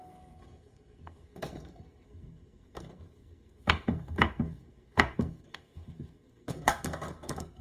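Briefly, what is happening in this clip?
Kitchen knife slicing a peeled bottle gourd (upo) on a cutting board.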